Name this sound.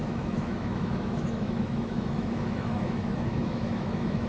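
background noise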